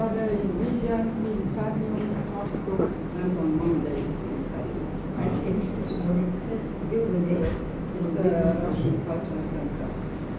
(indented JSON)
{
  "title": "Tourism info, Tallinn",
  "date": "2011-04-21 15:39:00",
  "description": "tourist info, how to go to St.Petersburg from Tallinn",
  "latitude": "59.44",
  "longitude": "24.74",
  "altitude": "31",
  "timezone": "Europe/Tallinn"
}